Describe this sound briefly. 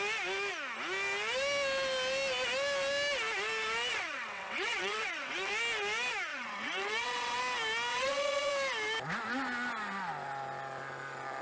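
Stihl two-stroke chainsaw run at full throttle, its pitch dipping and recovering again and again as the chain bites into a log.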